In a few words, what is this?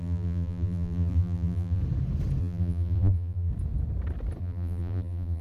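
car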